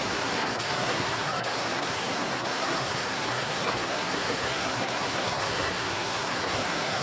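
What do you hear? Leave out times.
Waterfall cascading down a series of rock steps: a steady, unchanging rush of falling water.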